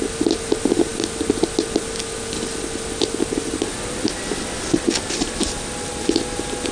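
Long fingernails tapping on a feather pen's barrel, which is covered in tiny beads and mirror-like rhinestones: light, irregular clicks, some in quick little runs, over a faint steady hum.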